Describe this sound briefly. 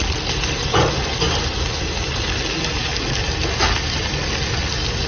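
Hamburg steak sizzling and crackling steadily on a hot iron sizzle plate, its meat juice running out onto the hot metal as it is cut open, with a few faint clicks.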